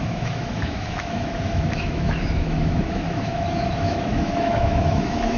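City bus engine running close by, a steady whine over a low rumble of traffic, with a few faint clicks.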